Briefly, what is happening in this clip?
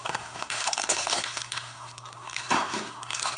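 Blind-box packaging for a vinyl mini figure being torn open and crinkled by hand, in irregular rustling bursts over a steady low hum.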